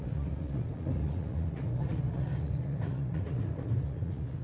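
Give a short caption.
Inside a moving 71-605 (KTM-5M3) tram: a steady low rumble of the wheels and running gear on the rails, with frequent clicks and knocks from the car.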